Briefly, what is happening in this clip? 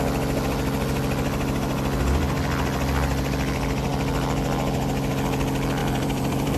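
Light helicopter's engine and rotor running steadily with an even, unchanging pitch, warmed up just before lift-off.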